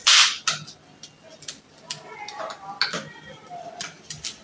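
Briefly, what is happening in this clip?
Hardened peanut-jaggery chikki cracking and snapping apart along its scored lines as a knife pries it loose, with the pieces and blade clicking against a steel plate.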